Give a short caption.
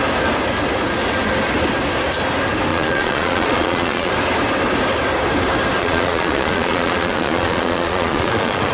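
Loaded ethanol tank cars of a freight train rolling past at speed: steady noise of steel wheels on the rails, with faint steady whining tones of wheel squeal and occasional clicks.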